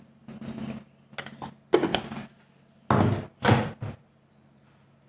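A run of knocks, clunks and scrapes from a spice container and spoon as ground coriander is tipped onto semolina batter in a steel bowl, the loudest about two and three seconds in. A faint steady low hum runs underneath.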